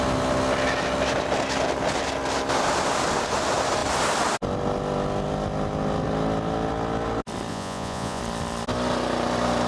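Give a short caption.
Motor scooter and motorcycle engines running on the open road, their pitch slowly rising and falling, with abrupt changes in the engine sound several times.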